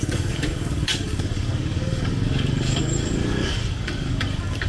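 Street traffic with a motor engine running close by, under scattered sharp clicks.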